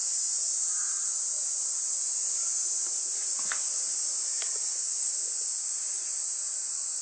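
Steady, even high-pitched hiss, with two faint brief clicks about three and a half and four and a half seconds in.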